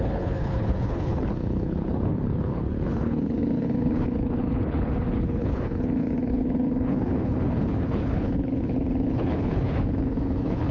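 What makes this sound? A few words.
dirt bike engine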